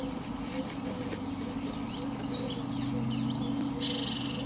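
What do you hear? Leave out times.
Songbirds singing.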